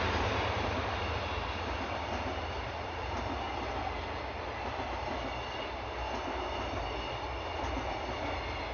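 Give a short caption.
A long container freight train rolling past close by behind a DD51 diesel locomotive.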